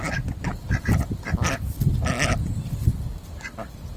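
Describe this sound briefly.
Khaki Campbell ducks quacking close up, many short calls one after another, as they beg for food.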